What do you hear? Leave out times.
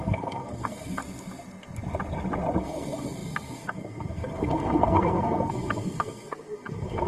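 Scuba diver breathing underwater through a regulator: a hiss on each inhale.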